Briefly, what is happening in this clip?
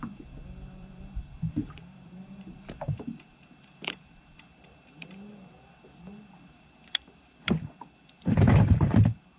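Small boat's motor running at low speed, a steady low hum whose pitch wavers.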